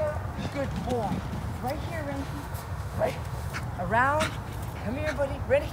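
A dog barking repeatedly in short, high calls that rise and fall in pitch, the loudest burst of barks about three and a half seconds in.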